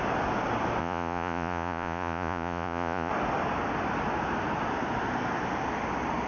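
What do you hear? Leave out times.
Road traffic noise on a city street: a steady wash of passing cars' tyre and engine noise, with no siren audible.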